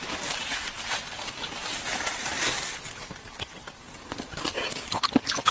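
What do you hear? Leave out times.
Plastic-gloved hands pulling apart a cooked alligator head in sauce: faint rustling and tearing.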